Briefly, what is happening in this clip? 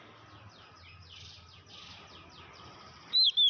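Oriental magpie-robin singing loudly.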